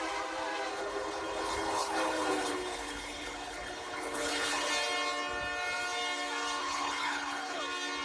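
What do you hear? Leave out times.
Caltrain train horn held in a long blast as the train approaches and passes.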